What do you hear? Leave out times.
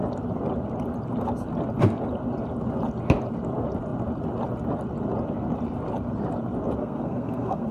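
GE dishwasher running mid-cycle: a steady rush of water spraying and sloshing inside the tub.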